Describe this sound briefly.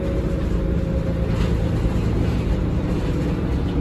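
1986 MAN SL202 bus with a ZF Ecomat automatic gearbox, driving and heard from inside the saloon: a steady diesel drone.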